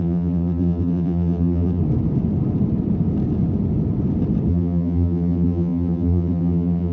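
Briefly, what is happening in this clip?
Airbus jet airliner heard from inside the cabin during the climb after takeoff: steady engine and airflow noise, a deep even rumble that does not change.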